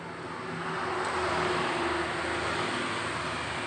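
A motor vehicle passing close by on the road: its engine and tyre noise swells to a peak about one and a half seconds in and then eases off.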